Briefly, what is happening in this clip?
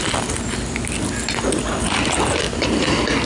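Close-up eating sounds of kanda bhajiya pav, fried onion fritters in bread: bites, irregular crunches and moist chewing clicks.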